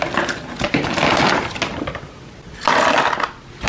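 Frozen strawberries rattling and crackling in a plastic freezer bag as they are scooped out and dropped into a plastic meal-prep container, in uneven bursts with one loud clatter about two and a half seconds in.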